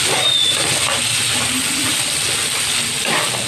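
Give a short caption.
Chopped onion, tomato, cashews and green chillies sizzling in hot oil and butter in a frying pan, stirred with a wooden spatula that knocks and scrapes against the pan.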